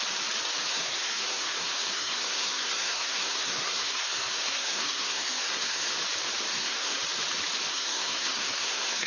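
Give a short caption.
Small woodland waterfall pouring over a rock ledge into a pool: a steady, loud rush of falling water.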